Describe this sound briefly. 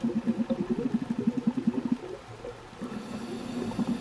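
A scuba diver's regulator breathing underwater.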